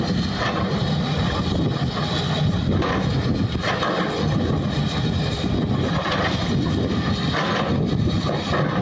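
Hitachi hydraulic excavator running steadily as it digs earth: a loud, continuous low engine rumble.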